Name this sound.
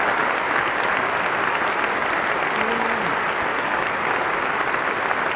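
crowd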